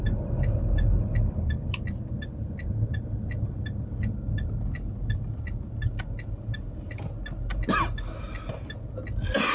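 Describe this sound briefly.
Steady low road and engine noise inside a moving car's cabin.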